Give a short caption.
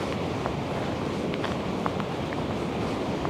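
Steady rushing of a fast-flowing river just below a waterfall, a continuous even roar of water.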